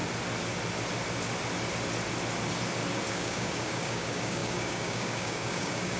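Steady, even hiss with no separate sounds in it.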